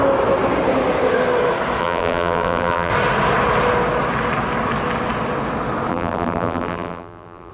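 Highway traffic passing close by: a car, then a heavy truck with a drawbar trailer, a steady rush of engine and tyre noise on asphalt. It drops abruptly to a much quieter background near the end.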